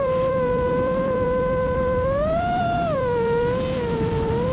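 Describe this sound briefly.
Whine of an FPV drone's motors, its pitch rising and falling continually as the throttle is worked through the turns, over a low rumble.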